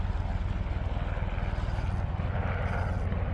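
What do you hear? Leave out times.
Steady low engine drone.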